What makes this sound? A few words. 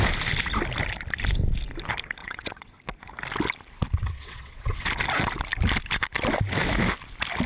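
splashing water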